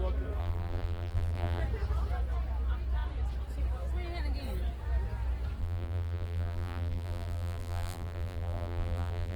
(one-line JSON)
{"title": "Washington Park, S Dr Martin Luther King Jr Dr, Chicago, IL, USA - African Fest 1", "date": "2012-09-03 17:30:00", "description": "Recorded on Zoom H2 with in ear binaural mics\nThis is recording took place at the African Festival of the Arts on Labor Day Weekend 2012", "latitude": "41.80", "longitude": "-87.61", "altitude": "184", "timezone": "America/Chicago"}